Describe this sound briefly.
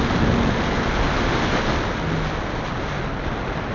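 Wind rushing over an onboard camera microphone on an electric RC biplane in flight, with the electric motor and propeller running as a faint steady hum.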